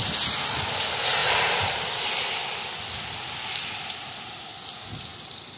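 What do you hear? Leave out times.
Heavy nor'easter rain falling with a steady hiss.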